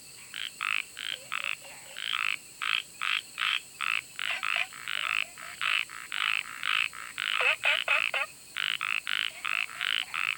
桃米巷, 南投縣埔里鎮桃米里 - Frogs chirping
Sound of insects, Frogs chirping
Zoom H2n MS+XY